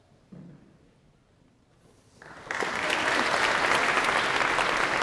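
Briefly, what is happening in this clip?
Audience applause in a chapel.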